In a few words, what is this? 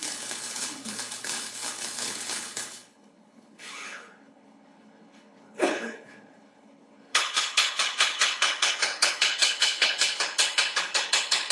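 welder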